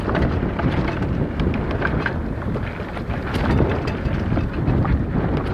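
Wind buffeting the microphone of a mountain bike moving fast down a dirt singletrack, with frequent short clicks and rattles from the bike jolting over the bumps.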